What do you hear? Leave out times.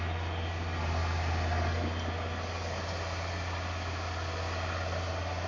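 Caterpillar 225 hydraulic excavator's diesel engine running steadily as the machine digs.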